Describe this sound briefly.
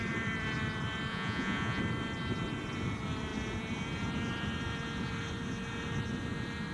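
550-size radio-controlled NOTAR (no-tail-rotor) model helicopter running as it hovers low: a high engine whine whose pitch wavers up and down with the throttle, over a steady low rumble.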